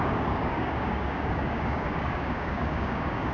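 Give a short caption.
EMD G-16 diesel shunting locomotive running in the distance.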